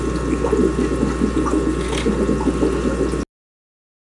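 Aquarium water sloshing and gurgling as a hand moves flat rocks about underwater, over a steady low hum. The sound cuts off suddenly about three and a half seconds in.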